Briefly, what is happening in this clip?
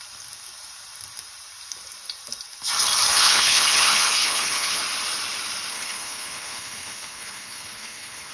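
Chopped garlic and green chillies sizzling in hot oil in a stainless steel frying pan.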